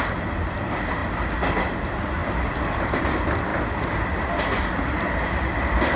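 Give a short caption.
Izuhakone Railway 3000 series electric train running along the line, heard from inside the front car: a steady rumble of wheels on rail with a faint steady high whine, and irregular clicks as the wheels pass over rail joints.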